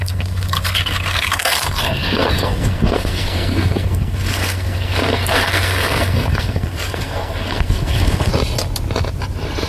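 Close-up eating sounds: crunching and chewing Doritos tortilla chips, then bites of a wrapped sub sandwich. The loudest crunches come about one and a half seconds in and around five and a half seconds in, over a low steady hum.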